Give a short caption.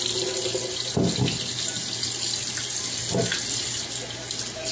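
Kitchen tap running into a stainless steel sink as shrimp are rinsed in a glass bowl.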